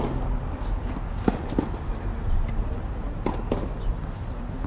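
Footsteps and ball bounces on a clay tennis court between points: a few short knocks, some in close pairs, over a low steady rumble.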